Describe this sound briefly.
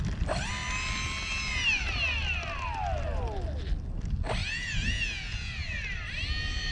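Electric ducted fans of an E-flite A-10 RC jet whining as the throttle is worked on the ground.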